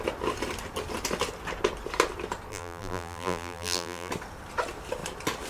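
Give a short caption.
Irregular small clicks and knocks of hard objects being picked up and rummaged through by hand, over a low steady hum.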